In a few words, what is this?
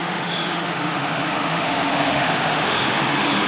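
pickup truck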